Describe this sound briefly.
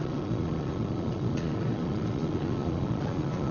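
Steady low background hum with a few faint clicks of a metal fork against a salad bowl and dressing cup.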